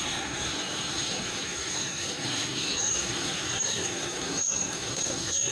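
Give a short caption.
A steady low drone of moving traffic or the following vehicle.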